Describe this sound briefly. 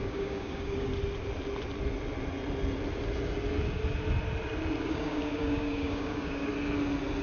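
Wind buffeting the microphone of a helmet- or chest-mounted action camera on a moving mountain bike, with the hum of knobby tyres rolling on asphalt, wavering in pitch with speed.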